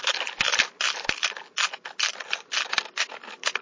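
Lipstick tubes pulled one after another out of a plastic grid drawer organiser, a rapid, irregular run of clicks and clacks of plastic and metal cases knocking together and against the dividers.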